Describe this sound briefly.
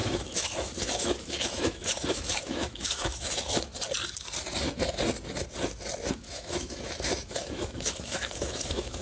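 Crushed purple ice being bitten and chewed close to a clip-on microphone: dense, continuous crunching and crackling.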